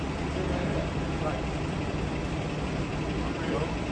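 Steady low engine hum of street traffic, like a vehicle idling close by, under a general city noise.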